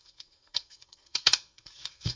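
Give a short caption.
Hands handling a fence charger's circuit board and plastic case: irregular clicks, taps and knocks.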